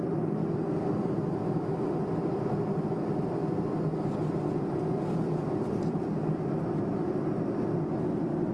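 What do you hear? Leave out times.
Steady in-flight cabin noise of an airliner heard inside its lavatory: the constant low rumble and rush of the engines and airflow.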